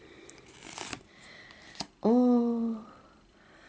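Pokémon trading cards being handled: a card is slid off the front of a hand-held stack with a papery rustle, loudest about a second in, followed by a light tap about two seconds in.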